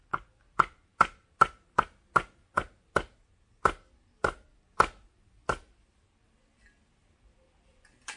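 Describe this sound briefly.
Machete chopping a nipa palm fruit segment on a wooden chopping board.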